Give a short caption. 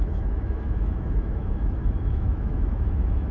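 Steady low rumble of a car driving along a city street, heard from inside the cabin: engine and tyre noise at a constant cruising pace.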